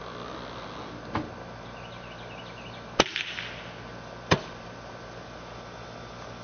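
Homemade dual-chamber PVC combustion potato cannon, fuelled with spray paint and lit by a grill igniter, firing: a sharp crack about one and a half seconds in, then two loud bangs about a second and a half apart, the first followed by a brief rush.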